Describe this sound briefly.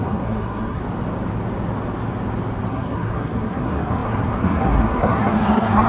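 Car running, heard from inside the cabin: a steady low hum under road and engine noise.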